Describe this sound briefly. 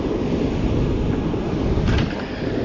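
Wind buffeting the camera microphone over the steady rush of churning water released through an open dam spillway.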